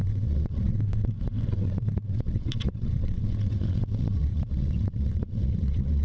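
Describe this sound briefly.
ATV (quad bike) running over a rough, muddy trail.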